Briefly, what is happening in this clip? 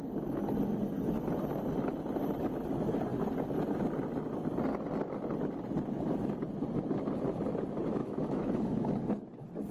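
Gravity luge cart rolling fast down an asphalt track.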